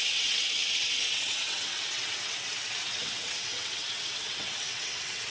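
Pre-boiled, spice-coated chicken pieces sizzling in oil on a flat pan, a steady high hiss that eases off slightly. There is a brief knock near the end as a fork moves the chicken.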